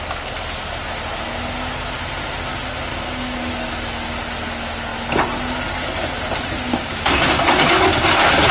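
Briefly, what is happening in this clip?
Heavy diesel machinery running steadily.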